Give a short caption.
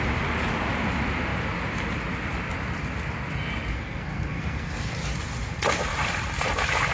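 Long-tailed macaques wading and splashing in a shallow muddy puddle, under a steady rumble of wind on the microphone.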